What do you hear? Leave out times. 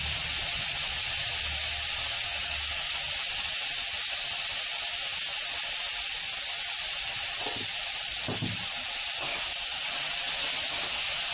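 Drumstick (moringa) leaves sizzling steadily as they fry in oil in a steel pan, with a metal spatula knocking against the pan a few times as they are stirred.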